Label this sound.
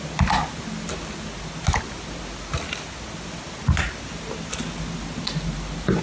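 slime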